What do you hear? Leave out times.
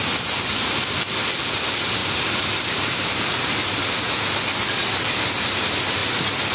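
Heavy tropical downpour falling steadily on a wet paved lane and rooftops: an even, continuous rushing hiss.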